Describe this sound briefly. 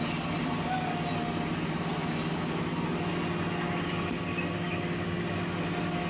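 Automatic tissue and hand towel film packing machine line running: a steady mechanical drone of motors, rollers and conveyors.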